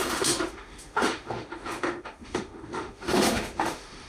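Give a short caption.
Irregular knocks and clatters of tools and metal fittings being handled.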